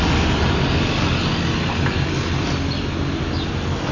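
Pickup truck engine running at low speed, a steady low rumble, with a few faint high chirps over it.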